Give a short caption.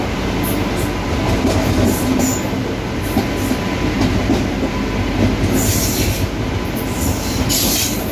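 Running noise inside the cab of an IGBT-based electric locomotive under way: a steady rumble from the locomotive and the rails, with scattered clicks from the wheels over rail joints and a faint steady whine.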